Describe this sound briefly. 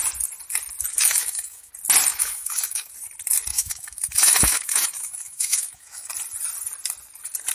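A large knife shaving and splitting a bamboo pole: irregular bursts of tearing and scraping, with a few sharp knocks of the blade on the cane.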